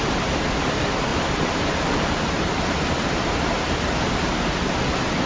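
Mountain waterfall: a steady, even rush of falling water that does not change.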